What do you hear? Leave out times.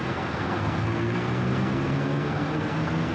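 Road vehicle engine accelerating past.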